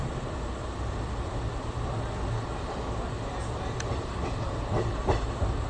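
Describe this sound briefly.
ICF passenger coaches running over the track, heard from on board: a steady low rumble of wheels on rail.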